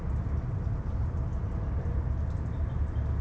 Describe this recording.
Two toads chatting about a block away from each other. Train, storm drain, insects, roaches, cars, urban night sounds. Church Audio CA-14 omnis with binaural headset > Tascam DR100 MK-2